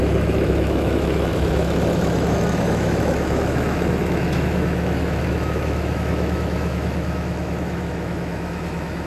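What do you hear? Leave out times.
Massey Ferguson loader tractor's diesel engine running steadily.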